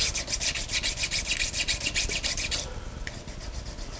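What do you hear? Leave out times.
Steel on the milling machine being cut or scraped.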